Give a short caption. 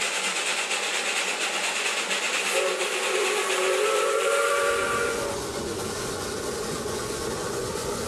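Steam locomotive hissing steam.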